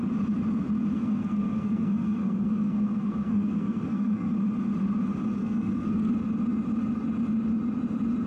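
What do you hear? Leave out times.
Diesel-fuelled foundry furnace burner running with its electric blower: a steady drone with a higher whine on top.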